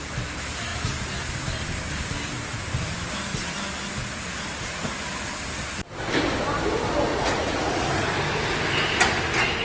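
Outdoor public-square ambience of distant voices and a murmur of people. About five and a half seconds in it cuts off abruptly to louder city street traffic noise, with a couple of sharp clicks near the end.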